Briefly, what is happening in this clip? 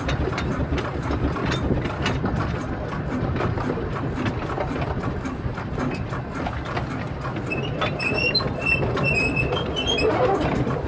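Bagnall narrow-gauge steam locomotive running along the line, heard from its footplate: a steady running noise with scattered clicks.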